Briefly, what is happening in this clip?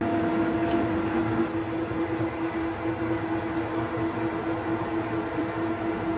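Victor lathe running at a steady speed with a steady hum, while a bimetallic hole saw fed from the tailstock cuts into the spinning plate gear blank, close to breaking through.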